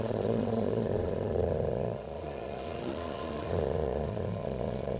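Honda Pioneer side-by-side's engine running as it drives slowly along the trail, easing off about two seconds in and picking up again a little later as it gathers speed.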